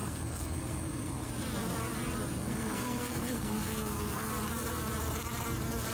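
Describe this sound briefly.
Honey bees buzzing around a hive entrance: a faint, steady hum.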